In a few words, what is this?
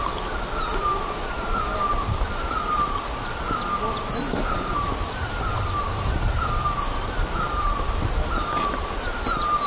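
bird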